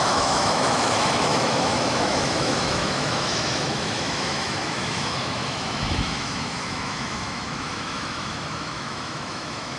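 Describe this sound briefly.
Eurofighter Typhoon's twin EJ200 turbofan engines running at taxi power on the ground: a loud, steady high whine over a rushing hiss.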